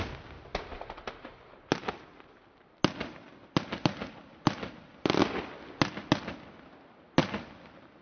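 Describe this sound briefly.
Aerial firework shells bursting.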